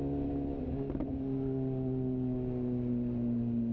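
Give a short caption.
BMW S1000RR inline-four engine and exhaust running under the rider at moderate revs, its pitch sliding slowly down and up with the throttle.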